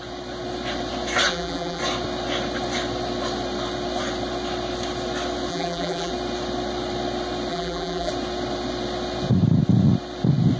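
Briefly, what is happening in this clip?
A pit bull and a basset hound play-wrestling: scattered small knocks and rustles.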